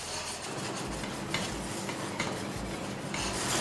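Light scraping and a few small clicks of a plating utensil on a porcelain plate, over a steady kitchen background noise.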